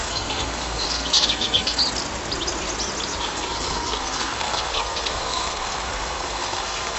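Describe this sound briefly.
Swallows twittering in flight.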